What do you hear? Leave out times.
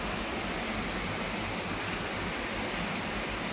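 Heavy typhoon rain falling steadily over the city, a constant even hiss.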